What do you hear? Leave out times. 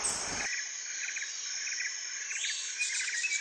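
Dusk chorus of insects and birds: rapid, evenly repeated chirps.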